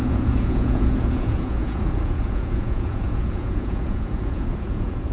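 1962 Morris Minor 1000's four-cylinder A-series engine and road noise heard from inside the cabin while driving, a steady low rumble.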